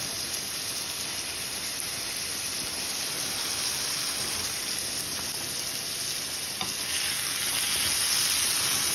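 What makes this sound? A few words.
frying food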